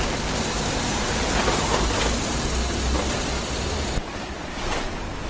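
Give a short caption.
Heavy canvas cover rustling and flapping as it is unhooked from the stall and folded by hand, with a few sharp clicks. A low, steady outdoor rumble sits underneath.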